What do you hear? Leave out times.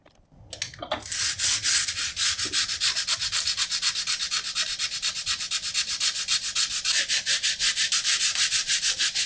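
A wood lathe motor runs steadily while turning the wrench's wooden handle.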